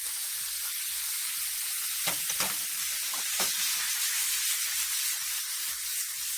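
Saltfish and vegetables sizzling steadily in a frying pan as boiled ackee is tipped in from a pot. A few sharp clicks and knocks sound around the middle.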